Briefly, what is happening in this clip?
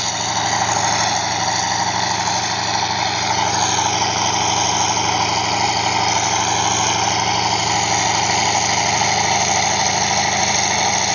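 Agricultural plane's radial piston engine idling steadily on the ground, propeller turning, with slight wavers in engine speed a few times.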